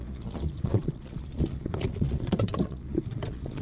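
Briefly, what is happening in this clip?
Irregular knocks and thumps on a bass boat's carpeted deck as a freshly caught bass flops in the landing net and is lifted out by hand, over a steady low rumble.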